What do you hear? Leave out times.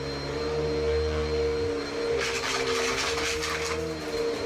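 Upright bagless vacuum cleaner running on a rug, with a steady motor whine and a lower hum that shifts in pitch as it is pushed back and forth. Bursts of crunchy crackling and rattling come and go as the brushroll picks up the spread-out debris.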